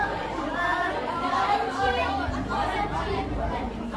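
Overlapping voices of several people talking at once: classroom chatter, with one woman's voice close by.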